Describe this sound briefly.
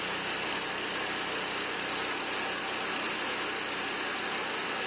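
Small petrol engine of a chipper shredder running steadily at working speed while leafy green branches are fed into its hopper.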